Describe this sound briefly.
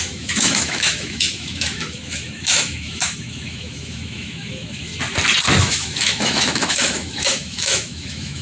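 Irregular clicks and taps from a German Shepherd moving about on a bare hardwood floor, its claws clicking on the boards, mixed with the crunch of it chewing small crunchy treats.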